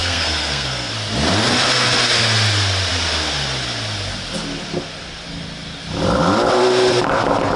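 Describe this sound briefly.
VW Golf 7.5 R's turbocharged 2.0-litre four-cylinder being revved while stationary through a 3.5-inch (89 mm) stainless straight-pipe exhaust fitted behind the petrol particulate filter.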